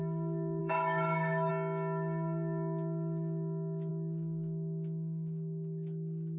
Rue du 13 Août, Tourouvre au Perche, France - Tourouvre au Perche - Église St-Aubin
Tourouvre au Perche (Orne)
Église St-Aubin
Volée cloche 2